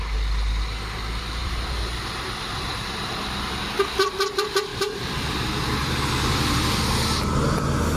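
A truck horn toots about six times in quick succession about three and a half seconds in, over the steady running of lorry engines.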